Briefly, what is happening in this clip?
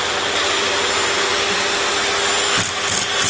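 Vacuum cleaner running with its hose drawing air.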